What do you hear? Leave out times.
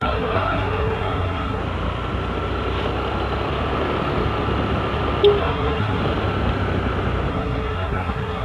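Motor scooter riding on a city street.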